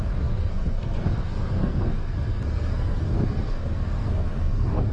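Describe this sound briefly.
Wind buffeting the microphone over the steady low rumble of a moving vehicle, with a few faint knocks.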